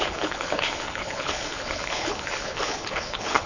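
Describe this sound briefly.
Newborn puppies suckling at their mother, a faint, busy stream of small wet clicks and smacks.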